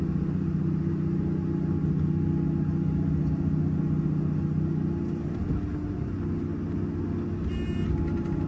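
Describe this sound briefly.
Hyundai 330 crawler excavator's diesel engine running under load from the operator's cab, its note rising and falling a little as the hydraulics swing the boom and dig. A few brief clatters come from the bucket biting into stony soil.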